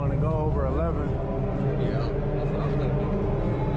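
A Chevrolet pickup truck's engine idling steadily, with voices over it.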